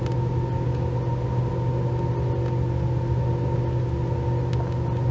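Steady low background hum with a faint, thin high tone held over it, and a few faint ticks.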